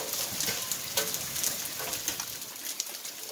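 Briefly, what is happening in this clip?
Rain and small hail falling on concrete: a steady hiss dotted with many sharp ticks of stones and drops striking.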